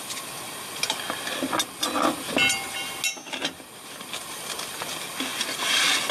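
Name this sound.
camp stove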